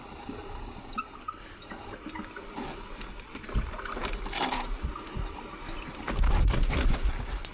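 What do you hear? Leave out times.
Mountain bike riding down a rocky dirt trail: tyres rolling and scrubbing over dirt and rock, with knocks and rattles from the bike and wind rumbling on the helmet camera's microphone. Several louder, bumpier stretches come through.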